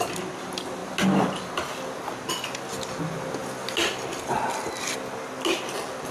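Occasional sharp clinks and taps of a plate and cutlery as food is picked apart by hand over the plate, about half a dozen in all, the sharpest about three and a half seconds in.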